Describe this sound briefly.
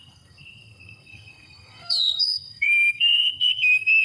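Oriental magpie-robin singing.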